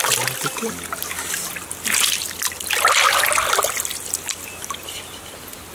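Shallow water splashing and sloshing as hands move through weedy stream water, in a few bursts, loudest around two and a half seconds in, with a sharp click just after; then quieter trickling.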